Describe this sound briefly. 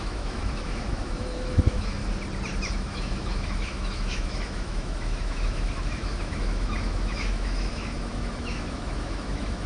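Outdoor ambience: small birds chirping on and off over a steady low rumble.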